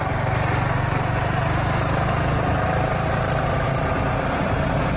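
Yamaha MT-15's single-cylinder engine running steadily under way at an even cruising speed, a constant low engine hum with no change in revs.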